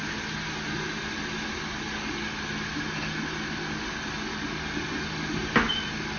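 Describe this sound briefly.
A steady rushing hiss.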